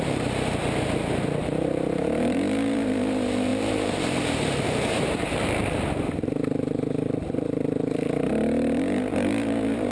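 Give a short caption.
Honda 450 dirt bike's single-cylinder four-stroke engine running hard under race throttle, its pitch climbing and dropping repeatedly as the rider accelerates, shifts and backs off, with constant rattle and rush on the bike-mounted GoPro microphone.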